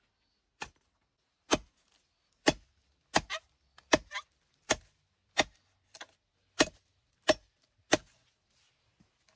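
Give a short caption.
Chopping.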